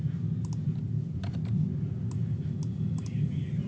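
Scattered sharp clicks of a computer mouse and keyboard, about eight in all, some in quick pairs, over a steady low background hum.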